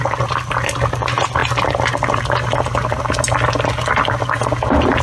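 Dense small crackles and bubbling from pots heating on the stove: hot olive oil in one pot, plantains boiling in water in another. A steady low hum runs underneath, and there is a single knock about five seconds in.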